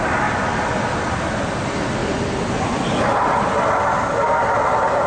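Steady hubbub of many voices echoing in a large indoor hall, with no single voice standing out.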